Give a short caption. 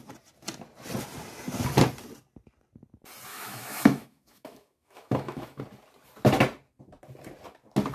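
Cardboard shipping box being opened and unpacked by hand: irregular rustling, scraping and tearing of cardboard, with sharp knocks as cardboard product boxes are pulled out and set down, and a few short pauses.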